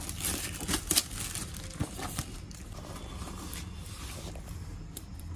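Plastic packaging crinkling and a cardboard box being handled and its flap pulled open by hand, with irregular rustles and a few sharp clicks, busiest in the first couple of seconds.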